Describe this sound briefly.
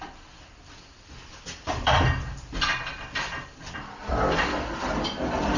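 Knocks and clatter of things being handled.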